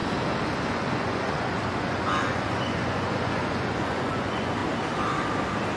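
Steady road traffic noise: an even hiss at a constant level with no distinct events standing out.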